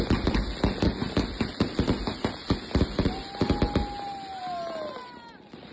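Fireworks going off: a rapid string of sharp bangs, several a second, for about four seconds. Toward the end a few whistles fall in pitch and die away, and it goes much quieter.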